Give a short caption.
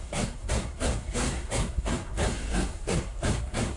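Nevada Northern 81, a 2-8-0 steam locomotive, working under steam.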